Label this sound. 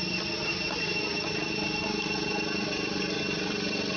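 vehicle engine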